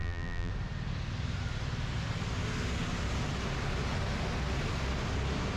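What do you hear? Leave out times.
Road traffic.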